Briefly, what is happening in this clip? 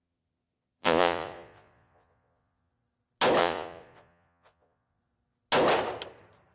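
Grand Power X-Calibur 9mm pistol fired in slow, aimed single shots.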